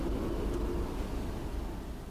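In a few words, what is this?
ambient noise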